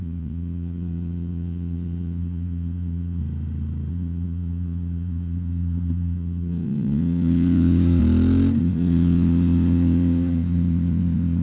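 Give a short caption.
2021 Triumph Speed Twin 1200's parallel-twin engine, fitted with British Customs Turnout exhaust tips, running steadily at low revs while riding.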